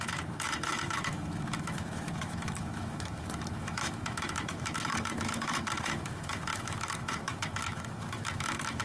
Waters Edge - Melting Snow in Downspout
This is the sound of the snow melting from the roof and coming down the the downspout on a warm March day.
Washington County, Minnesota, United States, 15 March